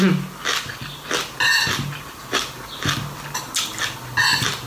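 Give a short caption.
Close-up crunching and chewing of crisp raw vegetables.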